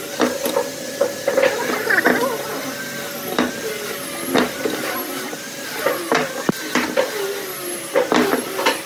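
A steel ruler and a try square are set down and shifted against pine blocks, making sharp clicks and knocks, while a pencil scratches marking lines along the wood. A faint steady hum lies underneath.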